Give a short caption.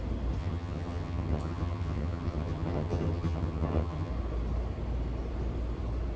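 A Washington Metro railcar running at speed, heard from inside the car: a steady low rumble of wheels on the rails and the car's running gear.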